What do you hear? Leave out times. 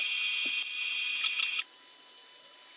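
Drilling machine running with a steady whine, its bit raised clear of the work.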